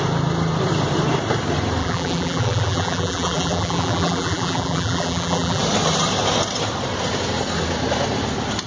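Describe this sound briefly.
Stihl RE 109 electric pressure washer running.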